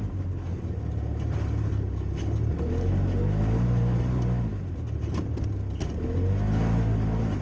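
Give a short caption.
Side-by-side UTV engine revving up and easing off again and again on a rough dirt trail.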